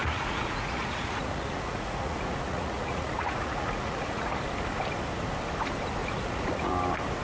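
Pond water lapping and splashing as a swimmer pushes a bamboo raft along, over a steady outdoor background with scattered small ticks. A brief pitched call comes near the end.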